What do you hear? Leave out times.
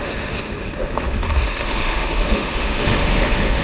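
Choppy water sloshing and rushing around a kiteboarder's action camera, with wind on the microphone. A few louder splashes stand out.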